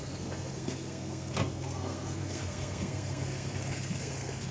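Towing motorboat's engine running steadily with a low drone, heard from on board, under a hiss of wind and water spray. A brief thump about one and a half seconds in.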